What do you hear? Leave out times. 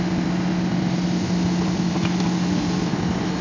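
Backhoe loader's diesel engine running steadily as the rear bucket digs in soil.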